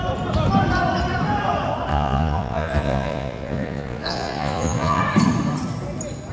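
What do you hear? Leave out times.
A basketball being dribbled on a hardwood gym floor, with sneakers squeaking as players run and cut, under the voices of players and spectators calling out.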